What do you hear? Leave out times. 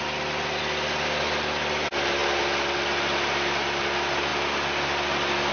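Steady drone of a light aircraft's engine and propeller heard from inside the cabin in flight.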